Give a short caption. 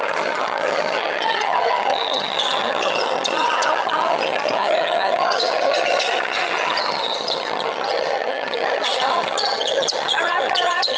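Basketball game on an indoor hardwood court: the ball bouncing and striking the floor again and again, under players' shouts and spectators' chatter in an echoing sports hall.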